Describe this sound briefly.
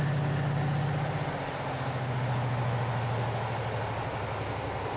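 Diesel-hauled passenger train approaching and passing close by.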